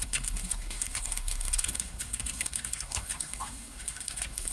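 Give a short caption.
Typing on a Perixx PeriBoard-328 mechanical keyboard with Kailh Brown tactile switches.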